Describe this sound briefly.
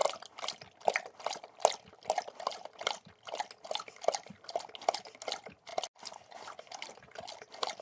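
Dog lapping water with its tongue.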